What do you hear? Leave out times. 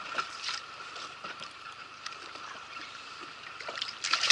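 Water lapping at the side of an inflatable boat with light clicks.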